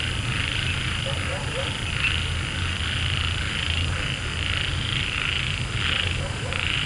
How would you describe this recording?
Frogs chirping, Dogs barking, In Wetland Park